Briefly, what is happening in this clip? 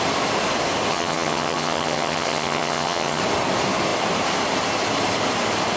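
Poultry processing line machinery running: a loud, steady, unbroken rush of noise with no distinct rhythm or knocks.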